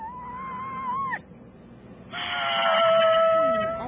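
Two drawn-out, high-pitched vocal calls: a shorter wavering one that drops in pitch as it ends, then after about a second's pause a longer, louder, steady one.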